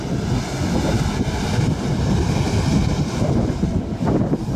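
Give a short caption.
Excavator diesel engines running steadily, with wind on the microphone.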